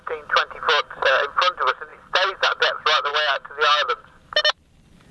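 A man's voice coming through a handheld walkie-talkie's speaker, thin and narrow-sounding, followed about four and a half seconds in by a short beep as the transmission ends.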